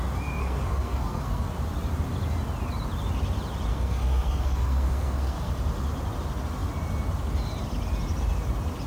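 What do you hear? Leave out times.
Open-field ambience: a steady low rumble of wind that swells and eases, over a soft rushing hiss. Faint, short bird calls come and go throughout.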